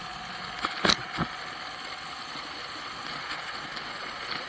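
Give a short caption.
Steady ride noise from a Moto Guzzi V85 TT motorcycle under way and picking up speed, with a few sharp knocks.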